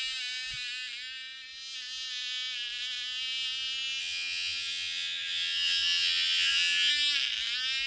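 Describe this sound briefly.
Cox .049 two-stroke glow engine on a small RC model plane running flat out with a high-pitched whine.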